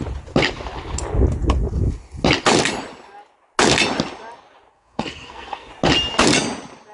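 Rifle shots fired in an uneven string, single shots and quick pairs, about seven in all, each trailing off briefly.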